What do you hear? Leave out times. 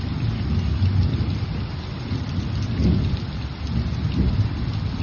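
Steady rain with rolling thunder rumbling low throughout, swelling and fading.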